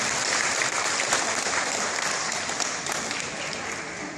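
Audience applauding: dense clapping that holds steady, then dies away over the last second or so.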